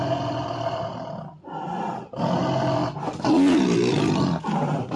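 Adult white tiger snarling and roaring with bared teeth, about five drawn-out calls with short breaks between them. The loudest and harshest comes about three seconds in, as it lunges forward.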